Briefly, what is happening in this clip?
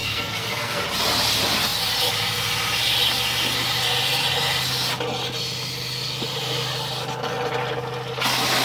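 Water from a hose rushing through the water jacket of a 1937 Ford flathead V8 block and splashing out into a plastic bin, flushing out rust and deposits. The rushing hiss rises and falls in level, with a steady low hum underneath.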